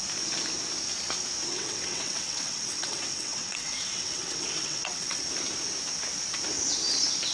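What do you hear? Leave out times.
A steady, high-pitched drone of forest insects, with rustling and scattered sharp snaps of footsteps moving through leaf litter and undergrowth.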